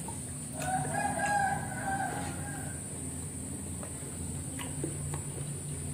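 A rooster crows once, starting about half a second in and lasting about two seconds. A few faint clicks of clam shells being handled.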